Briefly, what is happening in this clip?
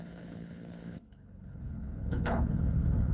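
An engine-driven welding machine running steadily at low idle.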